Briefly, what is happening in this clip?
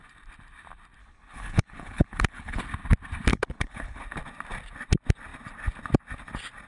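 GoPro camera knocking and rattling in a loose dog harness as the dog moves: irregular sharp clicks and knocks.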